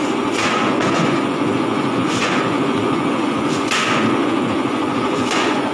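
Chef's knife cutting through apple and knocking on a plastic chopping board: five sharp, irregularly spaced knocks.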